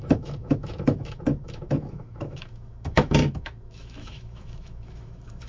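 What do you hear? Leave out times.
Small socket wrench ratcheting in a run of evenly spaced clicks as a loose hose clamp on a boat's air-conditioning water hose is tightened.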